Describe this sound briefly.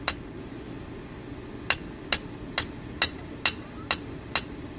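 Hand hammer striking the red-hot tip of an old cold chisel on an anvil, forging it from a wide edge down to a narrow center-punch point.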